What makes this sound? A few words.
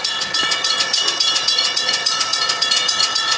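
crossing bell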